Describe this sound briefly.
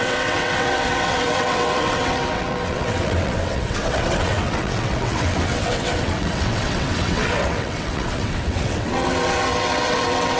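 Loaded coal cars rolling past, a steady rumble with the clickety-clack of wheels over the rail joints.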